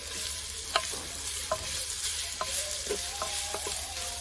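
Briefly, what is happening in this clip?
Sliced onions sizzling in hot oil in an unglazed clay handi, being fried until brown, while a wooden spoon stirs them with irregular knocks and scrapes against the pot.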